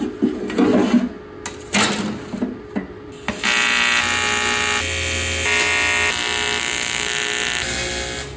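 A few sharp metal knocks as the aluminium sheet box is handled, then a TIG welding arc on aluminium starts about three and a half seconds in and buzzes steadily for about five seconds before cutting off.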